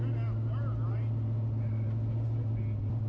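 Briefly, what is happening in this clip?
Supercharged 427 cubic-inch LS V8 in a Chevy Vega, heard from inside the cabin while driving.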